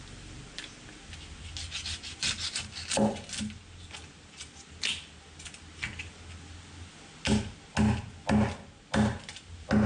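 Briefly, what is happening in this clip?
Heavy kitchen knife chopping through a tilapia and striking a wooden chopping block: scattered sharp knocks.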